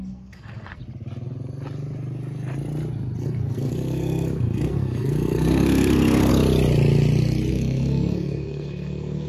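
A motorcycle passing close by: its engine sound builds, is loudest about six seconds in, then fades away.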